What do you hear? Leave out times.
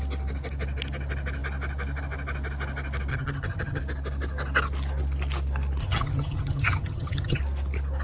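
A dog panting steadily, with repeated quick breaths.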